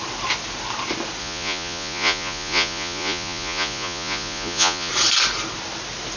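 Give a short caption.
A person biting and chewing raw fruit and vegetables close to the microphone.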